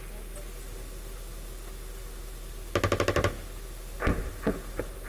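A short burst of automatic gunfire, about eight rapid shots in half a second, about two and a half seconds in, followed by a few single sharp reports. Under it the steady hum of the armoured vehicle's engine running.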